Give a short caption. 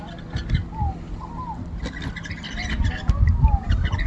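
Birds calling in short, repeated chirps from the trees along the riverbank, over low rumbles at times.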